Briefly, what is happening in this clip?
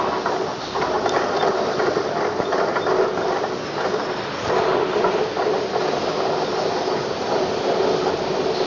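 Forklift running and rolling across a warehouse floor.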